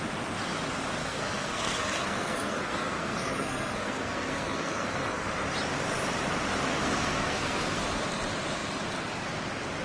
Bezalel/Buber, Jerusalem - Mount Scopus, Jerusalem
Mount Scopus, Jerusalem
Highway, birds, breeze.
1 April 2019, 11:15